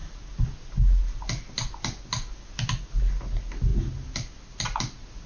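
Computer mouse and keyboard clicking irregularly, about a dozen sharp clicks, with a few dull low thumps in between.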